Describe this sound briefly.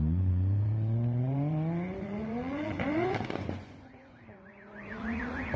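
Turbocharged 1.5JZ straight-six of a Toyota Mark II accelerating hard.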